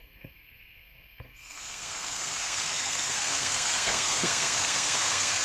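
Water showering down inside a cave, close to the microphone. After a quiet start with a few faint knocks, the rush of water swells about one and a half seconds in and stays loud and steady.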